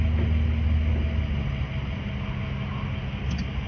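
Steady low hum with a couple of steady low tones that drop out partway through, and a faint click near the end, while a Tesla V2 Supercharger connects to the car and charging has not yet started.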